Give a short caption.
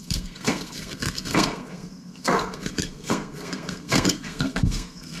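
A knife scraping scales off a whitefish in a stainless steel sink, in short irregular strokes.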